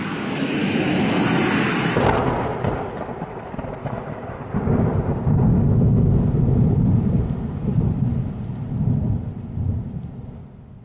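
A sudden blast about one and a half seconds in, followed by a heavy low rumble that swells and then dies away.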